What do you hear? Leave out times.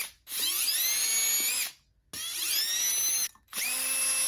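DeWalt cordless drill-driver with a Phillips bit running screws in a ceiling fan's metal motor housing.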